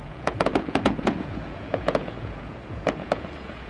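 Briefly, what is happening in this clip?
Fireworks display.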